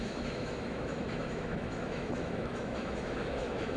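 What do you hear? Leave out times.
Road and engine noise inside a moving car's cabin: a steady rumble and hiss.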